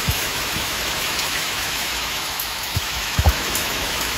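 Rain falling steadily, an even hiss, with a few soft low thuds, the loudest a pair about three and a half seconds in.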